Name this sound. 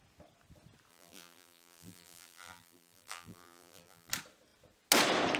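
rifle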